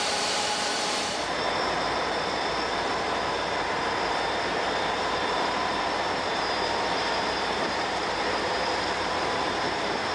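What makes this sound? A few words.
diesel locomotive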